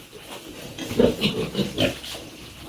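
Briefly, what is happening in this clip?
A sow and her piglets in a pen, giving short, irregular grunts and calls one after another.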